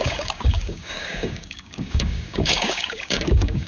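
A large hooked freshwater drum splashing at the surface beside a bass boat, mixed with irregular knocks and thuds on the boat's deck and hull as the angler moves to land it.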